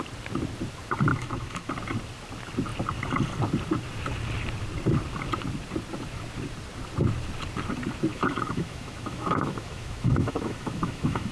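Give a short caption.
Choppy sea water slapping and knocking against the plastic hull of a Feel Free Lure 13.5 fishing kayak: irregular slaps and thumps over a steady wash of water and wind.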